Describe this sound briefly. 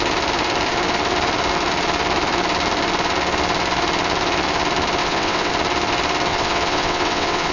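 8mm film projector running with a steady mechanical clatter.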